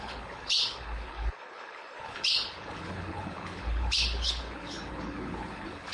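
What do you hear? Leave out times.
Female ultramarine grosbeak (azulão) calling.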